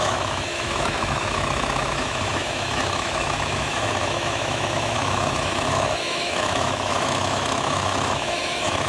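Electric hand mixer running steadily on high, its twin beaters whipping cream toward stiff peaks; a loud motor whir that cuts off abruptly at the end.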